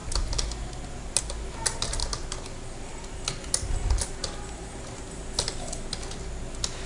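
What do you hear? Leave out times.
Computer keyboard typing: faint, irregular keystrokes as a line of code is entered.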